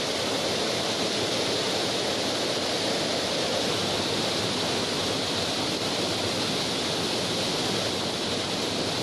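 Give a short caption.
Waterfall and churning white water rushing in a steady, dense roar.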